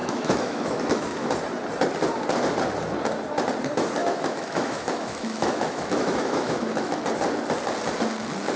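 Aerial fireworks going off: many sharp bangs and crackling bursts in quick, irregular succession.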